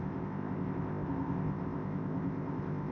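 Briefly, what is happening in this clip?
Steady cabin noise of an Airbus A321-231 airliner in flight, with its IAE V2500 turbofan engines and airflow, heard from a window seat. A constant low rush with a faint steady whine.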